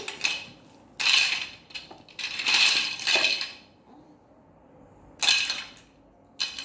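Plastic toy pieces clattering and rattling in about five short bursts as a toddler handles and pushes them around. A brief childish vocal sound is heard at the very start.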